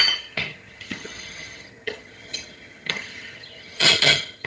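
Light knocks and scrapes of a plastic tub against a stainless steel mixing bowl as whipped topping is emptied into it, with a louder double clatter about four seconds in.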